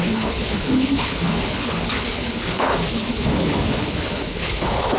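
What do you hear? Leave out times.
Plastic bag of broccoli rustling and crinkling as it is handled and cut open.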